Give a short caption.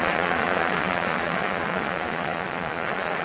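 Open-sea waves washing with wind noise, a steady hiss that slowly fades.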